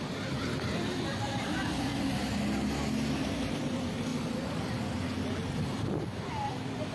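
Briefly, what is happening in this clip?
Street traffic: cars and motorcycles running slowly along a town street.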